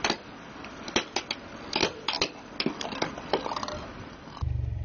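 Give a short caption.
A run of sharp cracks and pops as a car tyre rolls over and crushes small coloured baubles.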